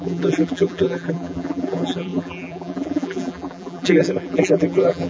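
Caged Giribaz pigeons cooing repeatedly in low, wavering calls, with a short rustling burst near the end.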